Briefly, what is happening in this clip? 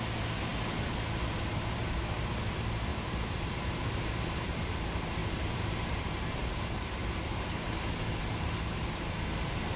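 Cessna 172R's four-cylinder Lycoming engine and propeller running steadily in cruise flight, a constant drone heard inside the cabin.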